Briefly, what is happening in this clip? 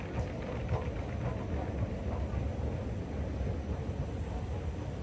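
Long metro-station escalator running steadily, a continuous low rumble with a faint even hum above it.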